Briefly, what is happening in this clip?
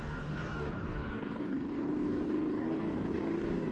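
Yamaha YZ125's 125cc single-cylinder two-stroke engine running under a rider on a motocross track.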